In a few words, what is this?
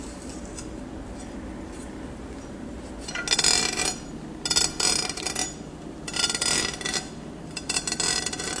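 metal scraping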